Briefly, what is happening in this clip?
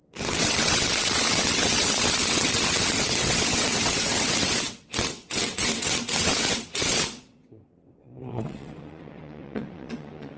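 Battery-powered impact driver hammering on the catalytic-converter-to-downpipe bolts through a long string of socket extensions.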